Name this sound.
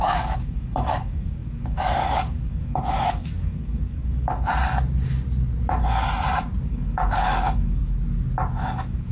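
chalk pencil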